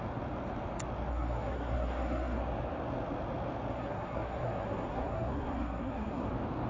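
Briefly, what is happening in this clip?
Twin-turboprop ATR airliner at takeoff power, a steady propeller and engine drone as it rolls down the runway and climbs away.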